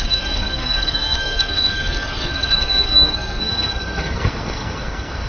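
Altar bells rung at the elevation of the chalice after the consecration, shaken in a quick shimmer of strikes that rings on and fades out about three and a half seconds in.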